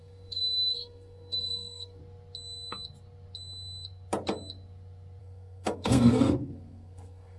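Neretva bread maker beeping five times, high and evenly spaced about a second apart, over the low steady hum of its kneading motor. A couple of clicks follow, then a louder knock with a brief rattle near the end.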